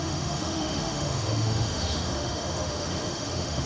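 Steady background noise with a low hum and faint high steady tones, and a single light click near the end.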